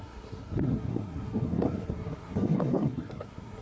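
Wind buffeting the microphone in three gusts about a second apart.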